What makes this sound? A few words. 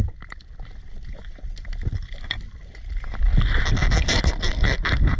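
water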